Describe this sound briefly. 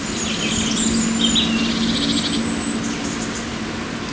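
Small birds chirping and singing: many short high calls and quick rising and falling notes, scattered and overlapping, over a faint low steady hum.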